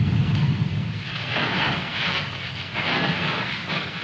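Soft rustling of a scuffle, clothing and bodies shifting, over the steady hiss of an old optical film soundtrack, swelling a little twice.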